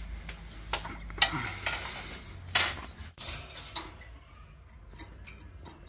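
A few sharp, irregular clicks and taps over a low steady hum, the loudest about a second and a half and two and a half seconds in.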